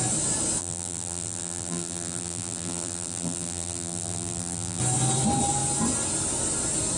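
Steady road and engine noise inside a moving vehicle, with a hiss over it and a low hum that swells past the middle. Two light knocks come a second or so before the end.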